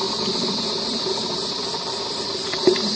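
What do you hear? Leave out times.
Chorus of singing insects: a continuous high-pitched, fast-pulsing buzz.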